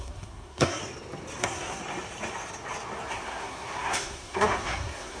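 BMX bike hitting a steel handrail with a sharp clank about half a second in. It grinds down the rail on its pegs with a long metal scrape for about four seconds, then lands hard on the path near the end.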